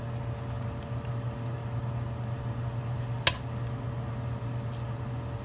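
Metal tongs stirring rice vermicelli in a stainless-steel pot of boiling water, with one sharp clink of the tongs against the pot about three seconds in, over a steady low hum.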